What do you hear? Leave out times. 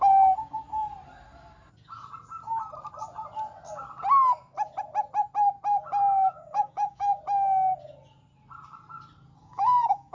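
Bangkok-bred zebra dove (perkutut) cooing.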